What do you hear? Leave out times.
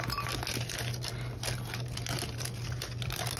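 Plastic shrink wrap crinkling and tearing as it is peeled off a metal Poké Ball tin, with irregular sharp clicks and knocks from handling the tin.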